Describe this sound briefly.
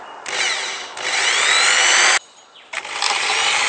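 Electric drill boring small pilot holes through a boat hatch lid, in two runs.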